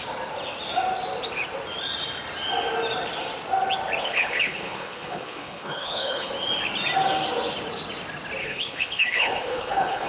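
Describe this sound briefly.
Red-whiskered bulbuls calling and singing back and forth in short whistled and chirping phrases.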